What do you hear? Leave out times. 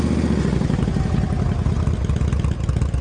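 A column of large touring motorcycles riding past, engines running steadily.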